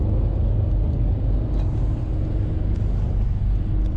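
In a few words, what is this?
boat engine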